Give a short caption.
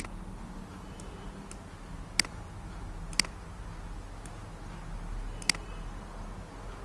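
Computer mouse clicking.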